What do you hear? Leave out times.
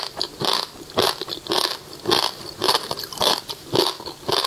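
Frozen passion fruit pulp and seeds crunched between the teeth while chewing, close to a clip-on microphone.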